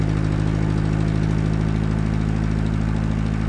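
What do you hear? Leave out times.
Diesel engine of heavy earthmoving equipment running.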